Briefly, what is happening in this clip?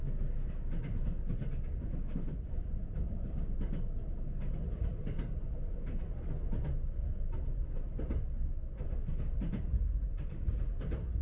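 A train running, heard from inside the carriage: a steady low rumble of wheels on rails, with frequent clicks as the wheels pass over rail joints.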